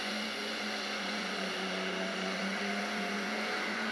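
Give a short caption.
Turbocharged diesel Pro Stock pulling tractor running at full throttle under heavy load as it drags a weight-transfer sled. The engine note is loud and holds steady at one pitch.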